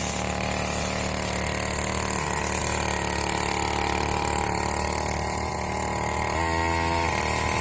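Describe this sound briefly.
Backpack brush cutter's 50 cc two-stroke engine running at high revs while cutting grass, its pitch wavering slightly under load.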